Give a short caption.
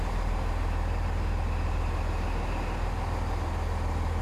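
Steady low rumble of diesel train engines running at the station.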